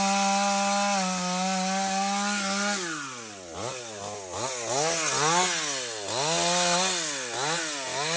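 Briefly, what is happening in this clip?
Stihl two-stroke chainsaw cutting through dead jackfruit branches.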